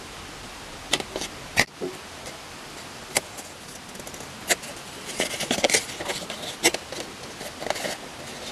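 Thin plastic film and a painted steel cleaver blade handled together: scattered sharp clicks and crinkling rustles, with one loud click about one and a half seconds in and a longer crinkle around the middle.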